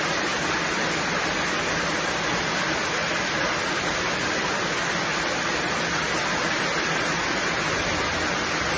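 Steady, unbroken rushing of floodwater.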